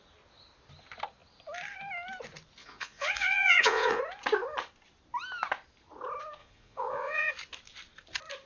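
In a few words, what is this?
cat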